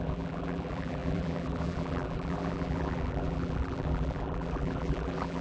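River water rushing fast over a check dam and between rocks, a steady unbroken noise, with wind buffeting the microphone in a low unsteady rumble.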